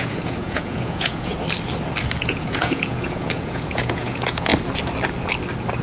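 Close-miked chewing and wet mouth clicks from a person eating chicken wings, with sharper smacking clicks about two and a half and four and a half seconds in.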